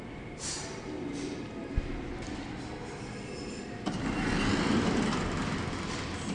Prague, Czech Republic - Lucerna Passage
sound situation inside the Lucerna Palace passage system